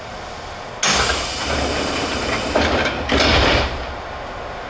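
Kintetsu 2800 series train's sliding passenger doors closing: a sudden loud start about a second in, a rumble as the doors run, then a heavy thud as they shut about two and a half seconds later.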